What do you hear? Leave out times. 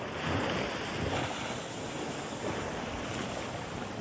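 Ocean surf breaking and washing ashore.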